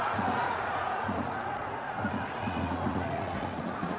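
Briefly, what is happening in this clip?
Stadium crowd noise at a football match: a steady mass of voices from the stands.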